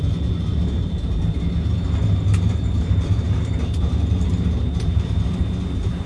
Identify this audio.
Sound effects > Other mechanisms, engines, machines
MACHElev-XY Zoom H4e Elevator in the house SoAM Sound of Solid and Gaseous Pt 1 Elevators
doors, opening, contact, lift, button, elevator